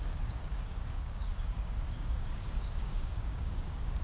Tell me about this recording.
Hamburg Niendorf, surprisingly quiet summer evening ambience at the edge of the runway of Hamburg airport, probably because aircrafts depart and descend from an alternative runway because of wind conditions. Muscle car is passing by at the end of the recording. Short soundwalk with artist colleagues from the Kleine Gesellschaft für Kunst und Kultur, Hamburg, (Tascam DR100Mk3, DPA4060)